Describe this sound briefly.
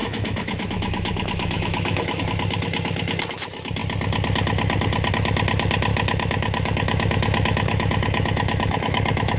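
Yanmar 2GM20 two-cylinder marine diesel engine running steadily while being test-run after a service, a fast, even chug of firing pulses.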